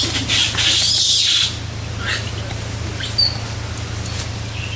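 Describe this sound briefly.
Monkeys scuffling in dry leaf litter: scattered faint rustles and small clicks over a steady low hum.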